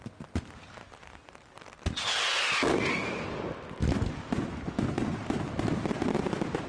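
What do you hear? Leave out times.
Mascletà fireworks going off in quick succession: sharp bangs of shells and salutes bursting over a dense crackle.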